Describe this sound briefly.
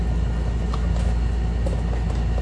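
Rustling and crinkling of a vinyl-and-fabric handbag being pushed and bunched up under a sewing machine, with scattered small clicks.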